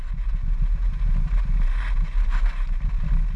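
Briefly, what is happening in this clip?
Steady low rumble of a car driving slowly, heard from inside the cabin through a dashboard-mounted camera, with a few sharp clicks and rattles.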